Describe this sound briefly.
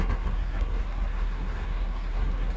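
Ford F-250 pickup truck's engine running steadily at low speed as the truck slowly reverses with a travel trailer in tow.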